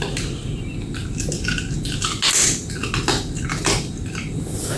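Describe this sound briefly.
Dog chewing food, with irregular crunches and mouth clicks.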